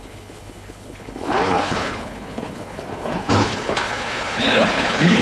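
Trials motorcycle dropping off a box obstacle onto the arena floor, with a sharp knock of the landing just under three and a half seconds in. Voices rise in the hall near the end.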